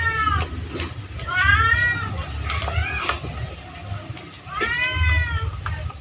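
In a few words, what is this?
animal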